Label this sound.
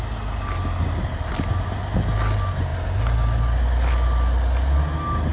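forklift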